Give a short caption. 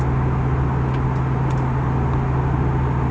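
Jet airliner cabin noise in cruise flight, heard inside the cabin: a constant deep hum from the turbofan engines with a steady rush of airflow over it.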